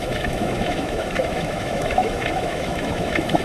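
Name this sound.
underwater ambience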